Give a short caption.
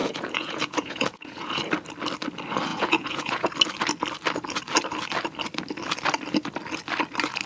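Close-miked eating of rice and pork kimchi stew.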